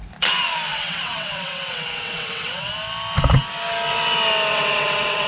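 A power tool's electric motor starts abruptly with a whine that sags in pitch under load over about two seconds, then runs steadily. A single knock comes partway through.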